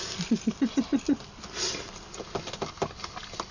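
A man biting into and chewing a toast sandwich with egg and crispy smoked tofu, with faint crunching clicks throughout. About half a second in comes a quick muffled chuckle with his mouth full.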